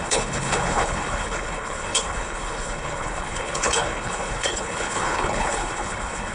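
A long steel spoon knocks and scrapes against a large aluminium pot as chicken and chopped tomatoes are stirred, giving a few scattered clicks. Under them runs a steady sizzle of the pot's contents frying.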